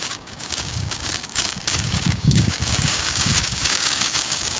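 Clear plastic bag crinkling and rustling as it is handled, with lily bulbs shifting inside as they are tipped out; a dense, irregular crackle.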